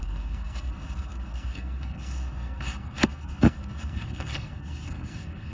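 Shovel cutting and scraping through turf and soil, with two sharp knocks about half a second apart a little past the middle.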